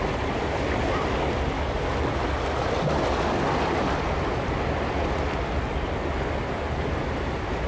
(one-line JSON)
{"title": "花瓶岩, Hsiao Liouciou Island - Waves and tides", "date": "2014-11-02 06:51:00", "description": "Waves and tides, Birds singing\nZoom H2n MS+XY", "latitude": "22.36", "longitude": "120.38", "altitude": "13", "timezone": "Asia/Taipei"}